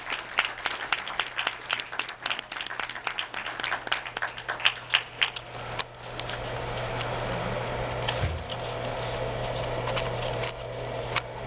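Audience applauding with many separate claps, dying away about six seconds in. A steady low hum with a hiss then takes over.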